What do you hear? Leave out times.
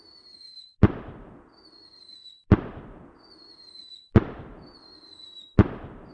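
Fireworks going off in a regular series.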